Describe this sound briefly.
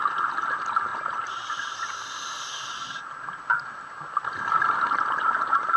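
Scuba breathing heard underwater.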